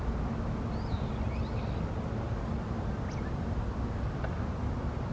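Steady low outdoor rumble, like wind or distant traffic, with a few faint short bird calls about half a second in and again near the end.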